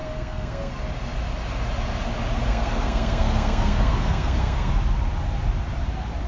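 A vehicle passing by on a rain-wet street, its tyre and engine noise swelling to a peak about two and a half to three and a half seconds in and then fading.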